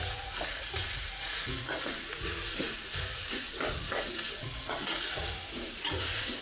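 Minced pork sizzling in hot oil in a steel wok with garlic and chillies, with a steady frying hiss. A metal wok spatula scrapes through the meat and clacks sharply against the wok several times.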